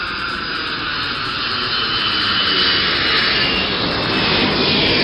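Twin-engine jet airliner passing low overhead on landing approach, gear down. The engine noise grows louder, with a whine that slowly falls in pitch as it goes over.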